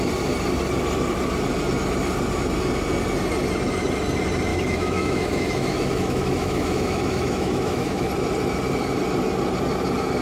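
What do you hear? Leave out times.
Radio-controlled CAT long-reach hydraulic excavator running.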